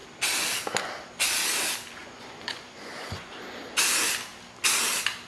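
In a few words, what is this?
airbrush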